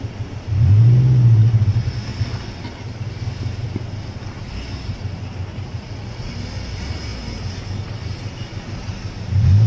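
Off-road 4x4's engine working under load while crawling over rocks and mud, revving hard twice, about half a second in and again near the end, each rev rising and then falling in pitch.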